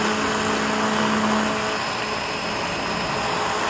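Immersion blender running steadily with its blade head down in a pot of potato soup, puréeing the cooked potatoes and milk.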